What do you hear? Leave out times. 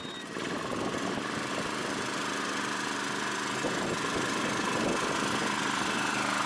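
A 2021 Iseki Sanae five-row rice transplanter running as it plants, its small engine and the working planting mechanism making a steady mechanical clatter, rising and falling in loudness as the machine moves past.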